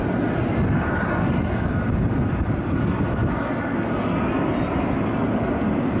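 Boeing 777-300ER's twin GE90-115B turbofan engines running at taxi power: a steady jet rumble with a faint high whine.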